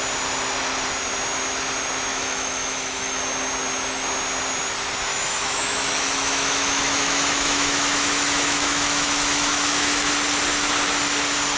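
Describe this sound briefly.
ParkZone F4F Wildcat RC plane's electric motor and propeller running in flight, heard from a camera taped to the airframe: a steady drone with a thin high whine over heavy rushing air.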